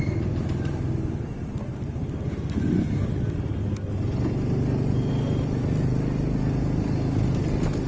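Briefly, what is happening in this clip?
A small vehicle engine running steadily while driving along a street.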